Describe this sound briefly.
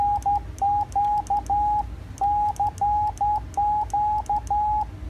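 Morse code from a homebrew Michigan Mighty Mite one-transistor crystal transmitter on its 3.579545 MHz colour-burst crystal, heard as a tone of about 800 Hz through the receiver. It is hand-keyed in short and long notes.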